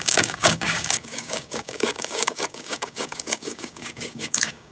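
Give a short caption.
Hands working slime: a soft, steady fizzing squish as bubbly slime is stirred in a bowl.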